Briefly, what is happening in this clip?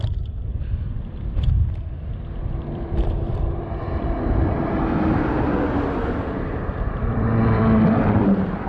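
Wind rumbling on the microphone of a moving bicycle.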